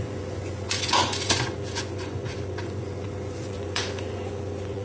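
Light knocks and taps from hands and pastry-wrapped pear halves on a metal baking tray: a quick cluster about a second in, a few softer ones after, and one sharp tap about four seconds in, over a faint steady hum.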